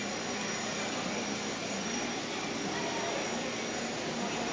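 Steady background din of a large exhibition hall: many people talking at a distance over a constant hum.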